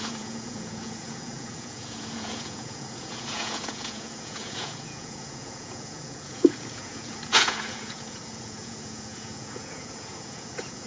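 Steady high insect drone in the background, with a few brief rustles and taps; a sharp pop about six and a half seconds in and a louder rustle just after it are the loudest sounds.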